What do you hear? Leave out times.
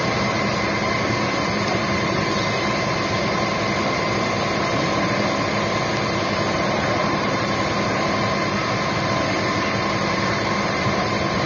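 Steady machine drone with a constant whine, holding an even level throughout.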